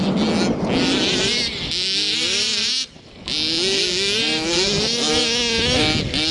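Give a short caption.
Small two-stroke petrol engines of large-scale RC baja buggies revving up and down as they race, several at once.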